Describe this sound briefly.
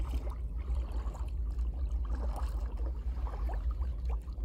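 Water lapping and trickling against a kayak's hull, with small irregular splashes over a steady low rumble.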